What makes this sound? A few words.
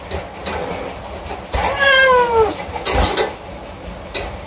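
cat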